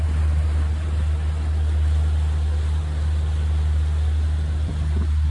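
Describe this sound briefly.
Outboard motor pushing a pontoon boat, running with a steady low drone at cruising speed, over the rush of wind and water from the wake.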